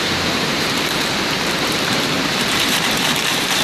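Steady rain falling around a camp tarp. About three seconds in comes a quick run of sharp plastic crinkles as a food packet is handled and opened.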